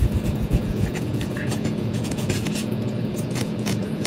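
A table knife and fork scraping and clicking against a ceramic plate while cutting a piece of boiled chicken, with a few soft knocks in the first second.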